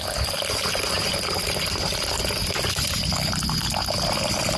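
Goat-meat broth poured in a steady stream into a clay pan of fried shallots and drumstick leaves, splashing and crackling throughout.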